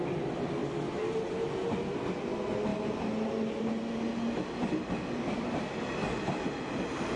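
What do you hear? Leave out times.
JR East 115 series electric train pulling away.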